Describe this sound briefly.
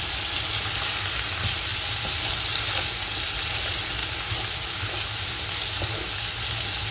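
Beef liver and onions sizzling in oil in a nonstick frying pan while being stirred with a wooden spatula, a steady frying hiss with a few sharp clicks.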